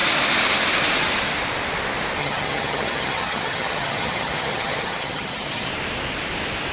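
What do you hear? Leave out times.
Waterfall.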